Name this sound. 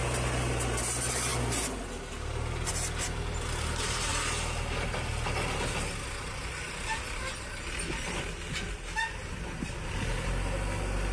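tractor engine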